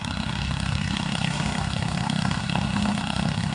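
Small gasoline engine of a walk-behind lawn machine running steadily at a constant speed, with an even, rapid throb.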